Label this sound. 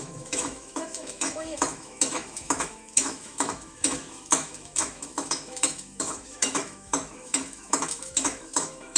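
spoon and pan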